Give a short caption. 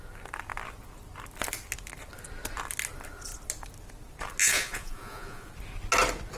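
Knife cutting through the skin and tendon at a plucked chicken's leg joint as the foot is bent off: crackling and tearing, with a few sharp snaps.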